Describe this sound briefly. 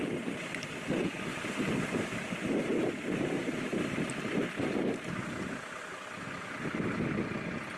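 Wind buffeting the microphone in irregular gusts, over the low running of idling emergency-vehicle engines.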